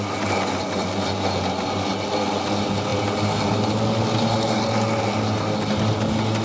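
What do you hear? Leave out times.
Electric blade and drive motors of an EGO 52-inch triple-blade battery riding mower running steadily under load while cutting tall, wet grass, a steady motor hum with the swish of grass going through the deck.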